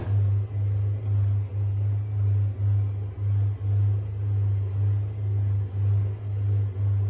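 Electric motor of a stainless steel feed mixer running under load, a loud low hum that swells and fades about three times a second as the paddle turns through the feed powder. A brief scrape right at the start.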